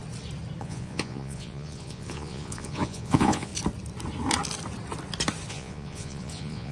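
Handling noise as discarded shallots are gathered up by hand: scattered short rustles and knocks, the loudest a little past the middle, over a steady low rumble.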